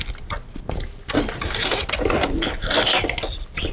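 Handling noise: rustling and a scatter of light clicks and taps as wiring is pushed and tucked into place under the Jeep's interior plastic trim and carpeting.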